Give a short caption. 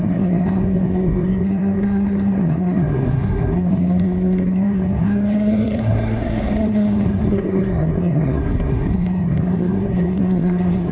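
Yamaha R1 sport bike's inline-four engine heard onboard at track speed, with wind noise on the microphone.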